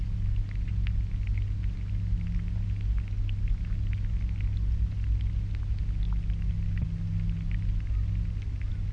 Mic/Recorder: Aquarian H2A / Fostex FR-2LE
10 June, 13:00